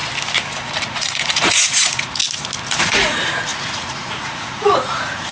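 Hands handling a plastic DVD case: scattered clicks, taps and rustles, with a short falling squeak and then a sharp click near the end.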